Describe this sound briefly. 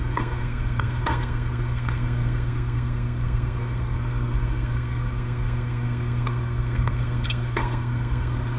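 Steady low electrical hum, with a handful of short sharp pops of a tennis ball bounced on the hard court and struck by a racket.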